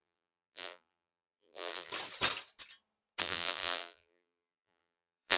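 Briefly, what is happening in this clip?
Handling and rummaging of metal parts at a workbench.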